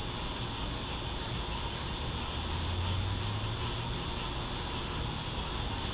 Soundscapes > Urban
Southern Alabama Golf Course at night. Next to an apartment complex with passing, distant traffic. Frogs, insects, crickets.